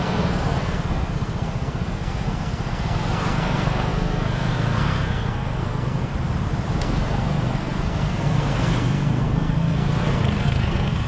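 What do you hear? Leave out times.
Motor scooter engine running at riding speed, its note drifting slowly up and down, over steady road and wind noise.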